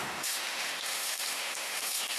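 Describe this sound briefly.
Knife scraping and cutting at a whole raw red snapper as it is cleaned.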